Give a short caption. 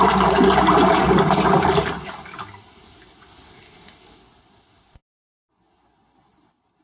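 Electric trolling motor running submerged in a tub of water, its propeller churning and splashing the water with a steady hum under it.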